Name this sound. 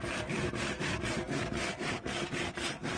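handsaw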